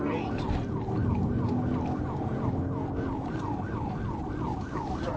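Police car siren on a fast yelp, about four falling sweeps a second, with the patrol car's engine and road noise underneath as it speeds through traffic.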